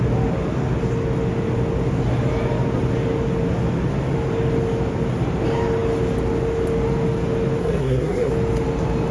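Steady background noise of a busy train station, with a low hum and a steady mid-pitched tone that drops out briefly a few times.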